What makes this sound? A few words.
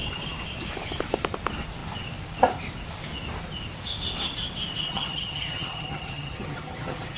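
insect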